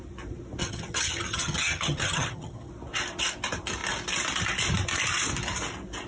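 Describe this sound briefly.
A kitten batting and chasing a small white toy across a hard floor.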